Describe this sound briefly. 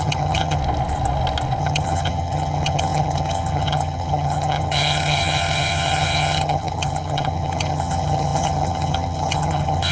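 Riding a bicycle on a rough path heard from a GoPro mounted on the rider or bike: steady wind rumble on the microphone and tyre noise, with frequent rattles and clicks from the bike.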